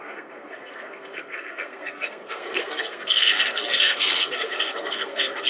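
A crowd of waterfowl and gulls (ducks, swans and gulls) calling on a river. The calls grow busier and louder from about halfway through.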